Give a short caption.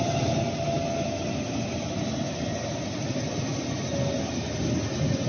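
HS1300 plastic film slitter rewinder running, its rolls of slit film winding on the rewind shafts: a steady machine noise with a whine that slowly falls in pitch.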